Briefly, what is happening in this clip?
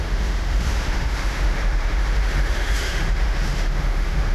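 Dump truck's diesel engine and road noise heard from inside the cab while driving, a steady low rumble.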